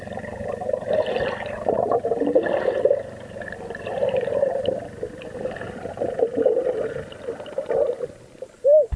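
Muffled underwater gurgling and bubbling, picked up by a camera submerged in the sea, with scattered clicks and knocks. Near the end there is a short squeak that rises and falls, the loudest sound here.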